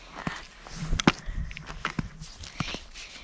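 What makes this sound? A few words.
footsteps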